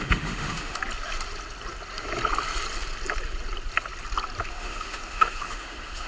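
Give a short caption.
Pool water lapping and slapping against the gutter at the pool edge, with irregular small splashes from swimmers in the lanes.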